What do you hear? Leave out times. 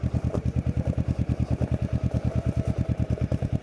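Kawasaki Ninja 650R's parallel-twin engine idling with a steady, even, rapid pulse, heard from the rider's seat.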